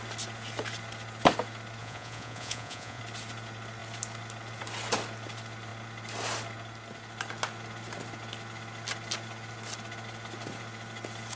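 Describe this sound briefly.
Wooden frames and plywood sheets being handled: scattered knocks and clicks.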